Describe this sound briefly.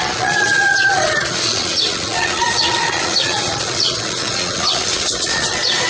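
A rooster crowing.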